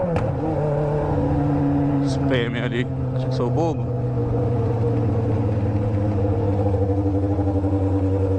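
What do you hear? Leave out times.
Honda CB 600F Hornet's inline-four engine through a three-inch straight pipe with no muffler, heard from the rider's seat.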